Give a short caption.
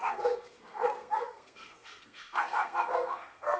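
Dogs barking in quick runs of short barks.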